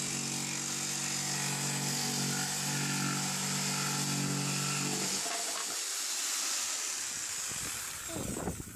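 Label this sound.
power saw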